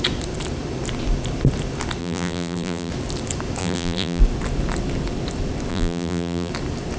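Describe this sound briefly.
Kitten eating soft, mashed wet food from a ceramic saucer, close up: many small wet chewing and lapping clicks.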